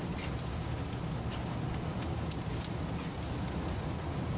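Steady low rumble of background machinery, with scattered light crackles from a hot charcoal grill.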